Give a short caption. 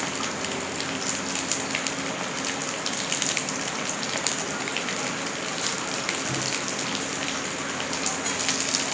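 Onion-and-spice masala sizzling steadily in hot oil in a steel kadai, with a fine crackle of spitting oil.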